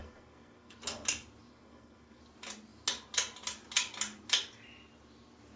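Westinghouse Petite 30-inch ceiling fan running with a low steady hum while its pull-chain switches are clicked: two clicks about half a second in, then a run of seven sharp clicks about three a second. The light kit is switched off during the clicks.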